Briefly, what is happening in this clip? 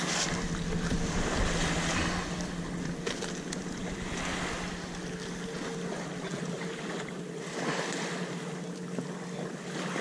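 Wind buffeting the microphone in a steady rushing noise, with a few short knocks and rustles as the carp is handled on the concrete.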